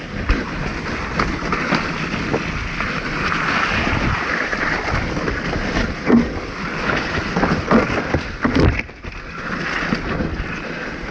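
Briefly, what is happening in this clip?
Mountain bike rolling down a dirt forest trail: a steady rumble of tyres on dirt and leaves with wind noise, broken by a few sharp knocks as the bike rattles over bumps.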